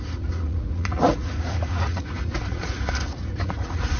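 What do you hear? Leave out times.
A hard plastic tool rubbing and scraping across the paper cover sheet of a diamond-painting canvas to flatten it, with paper rustling.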